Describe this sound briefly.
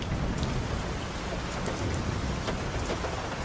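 Steady rain falling on a town street and on wet leaves, a continuous even hiss. A few short low rumbles rise above it.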